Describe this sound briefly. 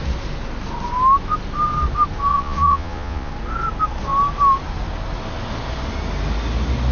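A person whistling a tune.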